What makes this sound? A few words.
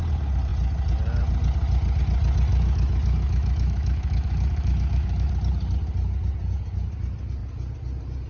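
car engine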